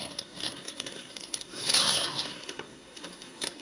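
Plastic Lego pieces clicking and rattling as hands handle a Lego model, a few separate sharp clicks with a soft rustle around the middle.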